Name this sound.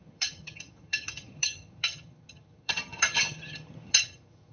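utensil on dish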